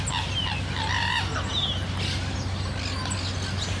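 Birds calling in a peafowl enclosure: small birds chirp again and again in short falling notes, and a brief honk-like call sounds about a second in.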